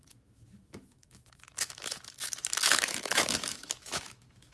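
Foil wrapper of a Donruss Optic basketball card pack being torn open and crinkled: a dense crackling rustle lasting about two and a half seconds, starting near the middle and stopping suddenly. Before it come a few light clicks of cards being handled.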